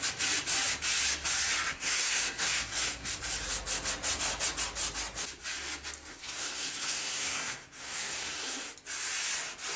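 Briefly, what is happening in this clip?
Hand brush scrubbing the rusty steel underside of a 1953 Chevrolet 3100 truck's cab.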